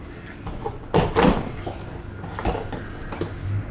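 Handling noise as a cardboard trading-card box is opened and a card in a hard clear plastic case is taken out: a few short knocks and clicks, the loudest two close together about a second in, then softer ones.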